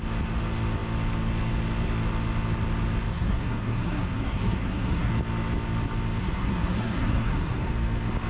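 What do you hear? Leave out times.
Honda CG125's single-cylinder four-stroke engine running steadily at cruising speed under the rider, with wind rush on the microphone.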